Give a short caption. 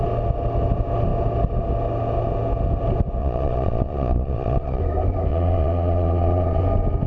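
Touring motorcycle's engine running steadily at a constant cruising speed, with wind noise.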